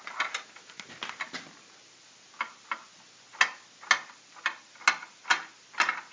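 Plastic Perplexus Epic maze sphere being turned in the hands, with its ball running along the tracks inside: a string of sharp, irregular plastic clicks, pausing briefly near the middle and then coming about two a second.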